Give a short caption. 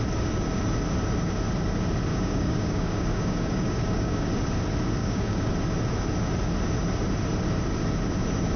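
Helicopter in flight: a steady, loud rotor and engine drone with a constant high whine over it.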